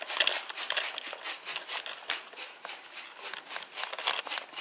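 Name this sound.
pet brush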